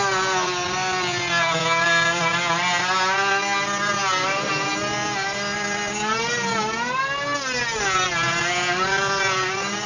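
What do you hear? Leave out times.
Electric hand planer running as it is pushed along a wooden plank.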